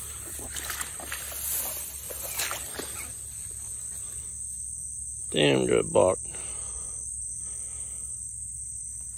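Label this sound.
footsteps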